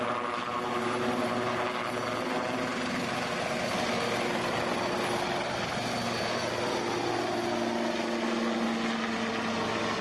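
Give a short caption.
Sikorsky S-76B twin-turboshaft helicopter taking off and flying away: a steady loud mix of rotor noise and a high turbine whine that slowly rises.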